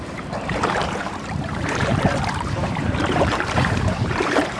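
A hooked lake-run brown trout thrashing in shallow water, making repeated irregular splashes as it is played to the bank.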